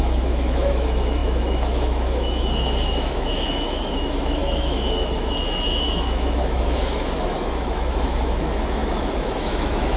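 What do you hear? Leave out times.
R179 subway train standing at the platform: a steady low hum and a noisy hiss of a stopped train, with faint high tones and some voices.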